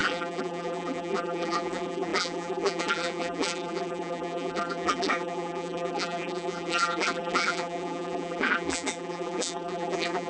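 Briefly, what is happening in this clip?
Metal spoon clinking and scraping against a can and a glass mixing bowl while coconut cream and condensed milk are added to beaten eggs.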